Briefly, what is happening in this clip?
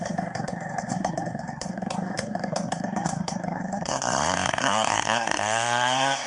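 Two-stroke chainsaw idling.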